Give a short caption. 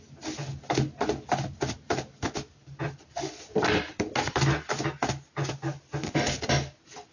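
Tarot cards being shuffled and handled by hand: a run of irregular soft slaps and taps.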